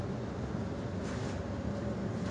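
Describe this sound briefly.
Steady running noise of machinery.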